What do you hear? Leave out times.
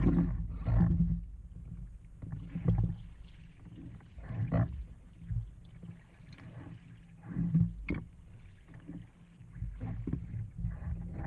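Lake water slapping and sloshing against a kayak's hull and deck right by the deck-mounted microphone, with paddle blades splashing in the water, in irregular surges.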